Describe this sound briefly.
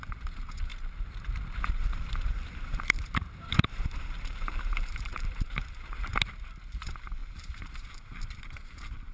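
Wind buffeting the camera microphone over the rattle of a Turner downhill mountain bike running fast down a rough dirt trail, with sharp knocks as it hits bumps.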